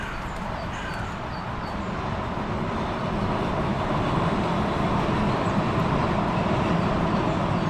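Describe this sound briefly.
Hooded crows cawing: short calls in several scattered bouts over steady background noise.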